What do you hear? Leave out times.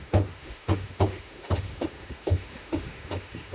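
A child beatboxing.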